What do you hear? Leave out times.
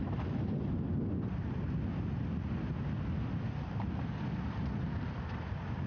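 Steady rumble of wind on the microphone mixed with the running of cars and a Volkswagen minibus driving along a potholed road.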